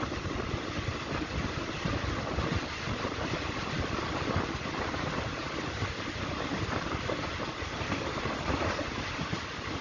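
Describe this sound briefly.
Passenger train carriage running at speed, heard from an open window: a steady rumble of wheels on the rails with rapid clattering throughout.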